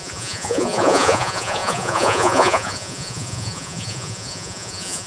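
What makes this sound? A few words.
insects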